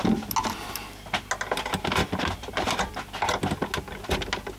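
Irregular small clicks and taps of a small screwdriver and fingers working against the plastic case of a 5-inch portable black-and-white TV, probing for hidden screws and clips.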